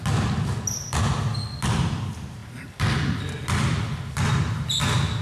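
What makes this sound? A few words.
basketball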